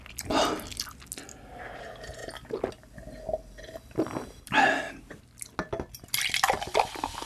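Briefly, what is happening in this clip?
Close-miked chewing with wet mouth clicks and crunchy bites.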